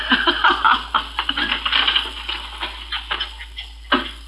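Laughter following a joke, thickest in the first couple of seconds and then dying away.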